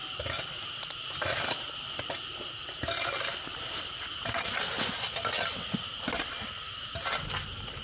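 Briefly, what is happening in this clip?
Steady high-pitched insect chorus.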